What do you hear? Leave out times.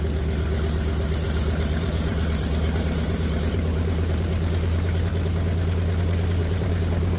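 Curtiss SB2C Helldiver's Wright R-2600 twin-row radial engine catching on a cold start and running up to a rough, uneven idle.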